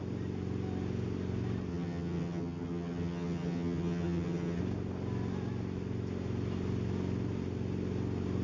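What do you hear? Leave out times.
Tow boat's engine running with a steady drone, under the rushing noise of the wake and wind.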